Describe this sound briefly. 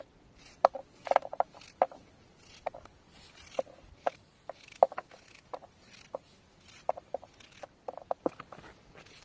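A small knife cutting through a peeled raw onion held in the hand, making irregular crisp clicks, with the cut pieces dropping into an aluminium frying pan.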